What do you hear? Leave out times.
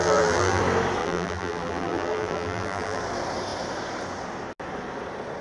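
Road traffic.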